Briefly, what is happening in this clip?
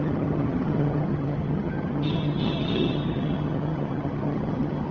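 Fairly heavy city street traffic: a steady rumble of passing car engines and tyres, with a few brief high-pitched toots.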